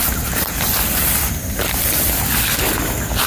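Footsteps of several people walking over wet mud and dry grass, with scattered soft crunches and one sharp click a little under half a second in.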